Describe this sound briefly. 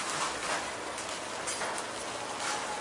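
Mackerel fillets sizzling on a wire grill over a coal-briquette fire, a steady hiss dense with small crackles and pops.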